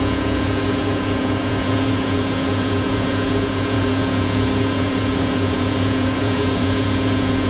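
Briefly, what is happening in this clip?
TIG welding arc on a steel frame stretcher: a steady buzzing hum as the arc is run along the joint.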